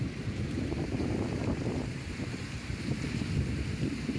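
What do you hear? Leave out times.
Heavy rain hissing.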